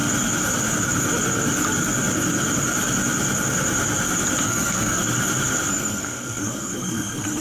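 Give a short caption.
Night insects trilling steadily at a high pitch over a faint low rumble.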